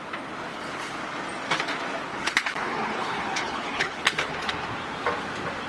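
Outdoor food-stall ambience: a steady background rush with a quick run of sharp clinks about one and a half seconds in and a few more around the middle and later, as of utensils and dishes being handled.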